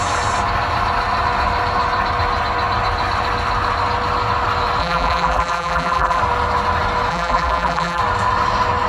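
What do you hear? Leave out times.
Model coal train running across a model girder bridge: a steady rumble of wheels on the rails under a steady hum.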